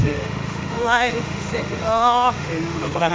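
Short bursts of a person's voice, three brief phrases, over a steady low hum.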